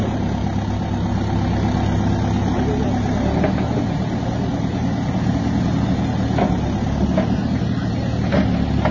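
Diesel engine of a Terex TLB 740S backhoe loader running steadily, with a few short faint sounds over it.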